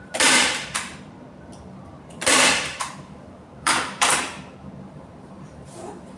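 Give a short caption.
Staple gun firing staples to fix fabric onto a bed base.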